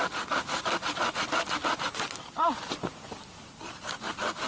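Hand saw cutting through a dead tree branch in quick back-and-forth strokes, about five a second. The sawing pauses about two and a half seconds in, then starts again for another second or so.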